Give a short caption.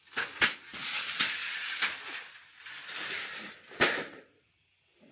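Corrugated metal roofing sheet being lifted and dragged over grass, rattling and scraping, with two sharp metallic clangs.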